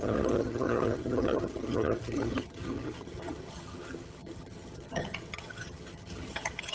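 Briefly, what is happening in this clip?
Plastic draw balls rattling and rubbing against each other and a clear bowl as they are stirred and one is taken out.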